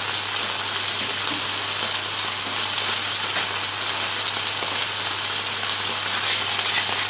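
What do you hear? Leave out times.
Chopped tomatoes sizzling steadily in hot oil in a nonstick frying pan.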